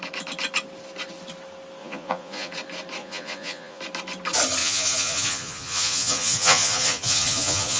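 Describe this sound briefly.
A palette knife scraping dense chalk-and-glue ground across a canvas, in short scrapes with pauses between.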